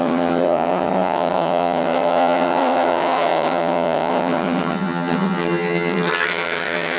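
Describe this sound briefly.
Sports car engines running hard through a road tunnel, their exhaust notes rising and falling in pitch as the cars accelerate.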